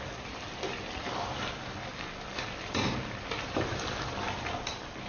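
Wooden spoon stirring and scraping a chicken, bean and potato curry in an aluminium pot, with a handful of sharp knocks against the pot, the loudest about two and a half seconds in. Under it runs a steady low hiss of the curry frying on high heat.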